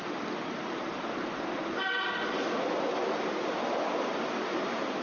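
A single short toot with a steady pitch, about half a second long, comes about one and a half seconds in and is the loudest sound, over a steady background hiss and rumble.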